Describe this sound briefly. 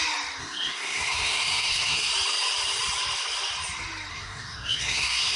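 Electric drill running at full speed with a ballpoint-refill bit, stiffened with iron wire, boring into the edge of a particle board.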